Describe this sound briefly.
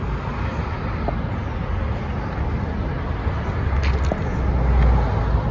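Steady low outdoor rumble.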